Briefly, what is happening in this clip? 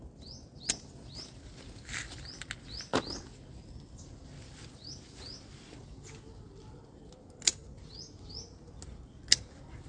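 Hand pruning shears snipping okra pods off the plant, about nine sharp clicks spaced unevenly. A small bird chirps over and over with short rising notes.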